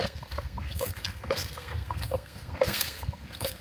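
Footsteps on a woodland trail: irregular soft crunches and rustles a few times a second, over a low rumble of wind and handling on the microphone.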